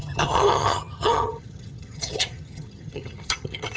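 Close-up mouth sounds of eating cola-flavoured jelly. A loud wet slurp comes about half a second in, then a short vocal sound, then quieter squishy chewing clicks.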